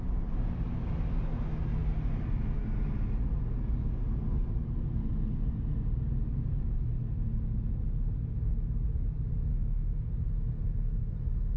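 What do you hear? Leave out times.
Turbocharged Honda K20 four-cylinder engine of an Acura RSX Type-S.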